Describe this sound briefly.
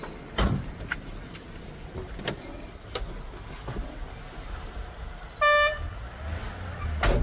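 Knocks and thumps around the cab of a diesel truck.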